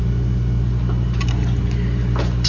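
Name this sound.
hairspray can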